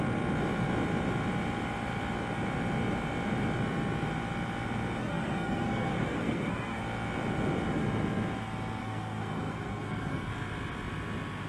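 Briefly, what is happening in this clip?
Ducati 1199 Panigale S's 1198 cc Superquadro L-twin engine running while the bike is ridden down the road, its note holding fairly steady with small rises and falls in pitch.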